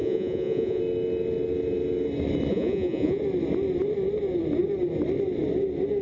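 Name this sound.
motorcycle engine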